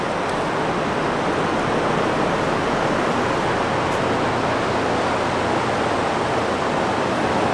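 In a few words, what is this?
ocean waves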